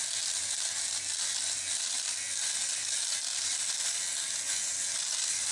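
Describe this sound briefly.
Handheld electric lint remover (fabric shaver) running over fleece sweatpants.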